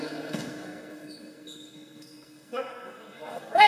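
Sneakers squeaking on a gym's basketball court during play: a few short, high squeaks in the middle, between spoken words.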